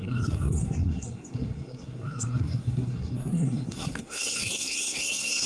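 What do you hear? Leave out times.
Handling noise from a spinning rod and reel in a small wooden canoe: low knocks and rubbing throughout, with a few short high bird chirps.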